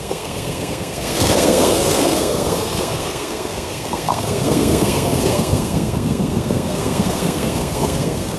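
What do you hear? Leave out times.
Sea waves washing and splashing against the rocks of a seawall, in a steady wash.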